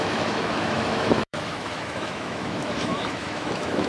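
Wind on the microphone over river ambience, with a faint steady hum from a workboat's engine. The sound cuts out completely for an instant about one and a half seconds in.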